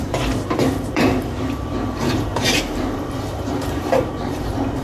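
Wooden spoon stirring sliced bell peppers and onions in a nonstick frying pan, with scattered scraping strokes and a sharp knock about a second in.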